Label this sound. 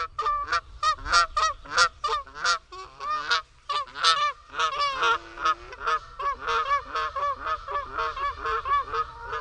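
zoo animals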